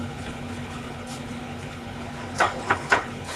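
Three quick clatters of kitchenware about two and a half seconds in, over a steady low hum.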